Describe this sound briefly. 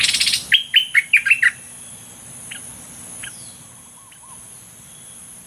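Caged decoy bulbul calling in loud bursts of rapid, chattering notes, with softer single notes in between.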